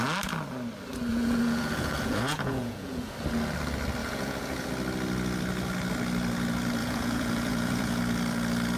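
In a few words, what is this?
car engine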